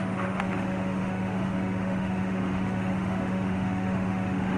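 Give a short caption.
Refuse truck running with a steady mechanical hum while it discharges a load of scrap wood and board, which slides out and clatters and crackles onto the pile.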